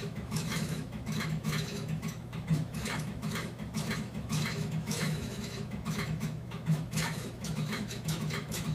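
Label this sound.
relays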